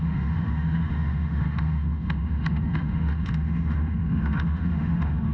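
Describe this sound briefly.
A motor vehicle running steadily on the move, a constant low rumble.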